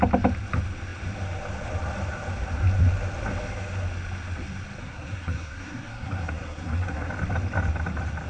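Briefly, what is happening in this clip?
Wind buffeting the camera microphone over water rushing along the hull of a sailboat moving fast while heeled, a steady low rumble with a hiss of spray.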